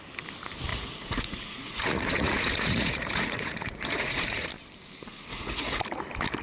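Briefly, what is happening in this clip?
Breaking surf splashing and churning right over a camera in a waterproof housing at water level.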